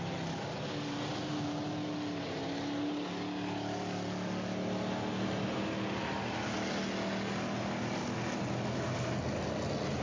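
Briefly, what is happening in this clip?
Dirt-track stock cars circling the oval, several engines running together at steady, moderate revs, their pitches shifting up and down a little as the cars go around.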